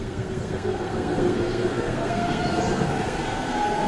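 E231 series 500-subseries electric commuter train pulling out of the station, its IGBT-VVVF inverter and traction motors whining up in pitch as it gathers speed, over a steady rumble of wheels on rail.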